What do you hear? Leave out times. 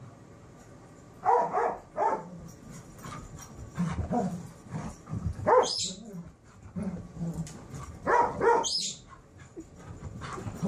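Terrier barking over and over in play, in quick runs of several short barks with brief pauses between them.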